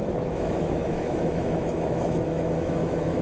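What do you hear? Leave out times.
Two-stroke snowmobile engine under way.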